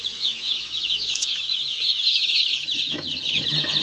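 A brooder full of young Joper (ayam kampung super) chicks peeping continuously: a dense chorus of many short, high cheeps overlapping one another.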